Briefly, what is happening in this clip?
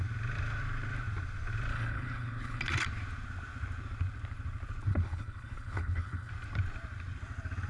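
Suzuki ATV's single-cylinder four-stroke engine running steadily at low throttle, with short knocks and clatter from the quad jolting over the rough trail.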